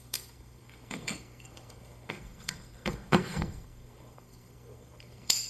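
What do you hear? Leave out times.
Steel bolts, washers and lock nuts clinking and knocking against the aerator's steel plates and shaft as they are fitted by hand, in scattered clicks.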